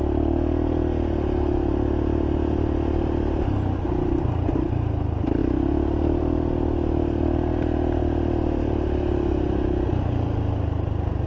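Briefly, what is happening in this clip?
Quad ATV engine running hard at steady revs.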